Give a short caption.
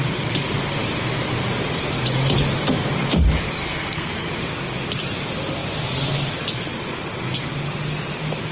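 Engine of a red open-top car running loudly, its note rising and falling as it drives.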